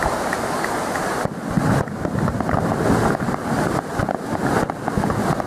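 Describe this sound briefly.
Fireworks display.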